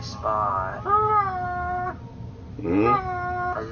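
A person's long, drawn-out cries of distress, two of them, the second rising in pitch from low.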